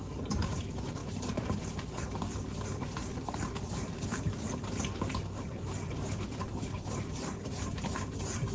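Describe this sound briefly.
A utensil stirring and scraping wet cookie batter of creamed butter, sugar and egg by hand in a stainless steel mixing bowl, with small irregular ticks against the metal.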